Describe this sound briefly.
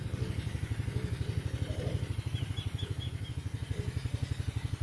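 A small engine running steadily with a low, even pulse.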